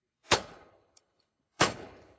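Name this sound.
gunshot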